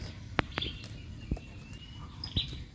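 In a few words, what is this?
bird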